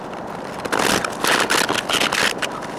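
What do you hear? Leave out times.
Plastic console trim around a Lexus SC's automatic shifter being pried and worked loose by hand and screwdriver: scattered clicks, scrapes and rattles of hard plastic.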